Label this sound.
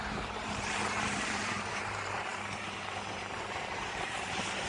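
airplane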